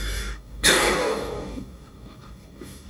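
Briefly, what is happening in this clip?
A man breathing hard through his open mouth.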